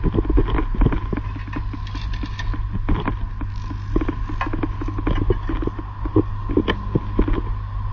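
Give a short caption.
Knocks, clicks and clanks of a heavy stranded conductor and metal fittings being handled on a steel work platform.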